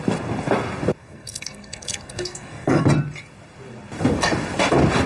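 A person drinking water from a cup, gulping, among small clinks and knocks, with a louder thump about two and a half seconds in.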